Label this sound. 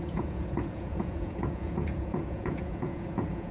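boiler filling tap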